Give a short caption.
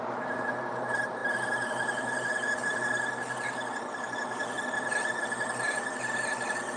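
A metal lathe runs steadily with its motor and gear hum.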